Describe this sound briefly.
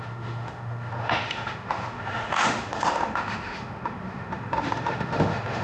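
Paper rustling and scattered soft knocks as a paperback picture book is handled and its pages are turned.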